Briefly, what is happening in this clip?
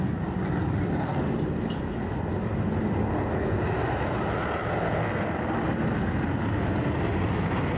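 Avro Vulcan bomber's four Rolls-Royce Olympus turbojets as the aircraft flies past in a banking turn, a loud, steady jet roar.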